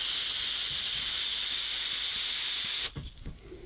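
A draw of about three seconds on an iJoy Capo 216 squonk mod and its rebuildable atomiser: a steady hiss of air pulled through the atomiser as the stainless steel coils vaporise e-liquid, stopping abruptly, with a few faint clicks after. The coils are fired in temperature-control mode at 75 W and 477°F, a setting that gives a weak hit.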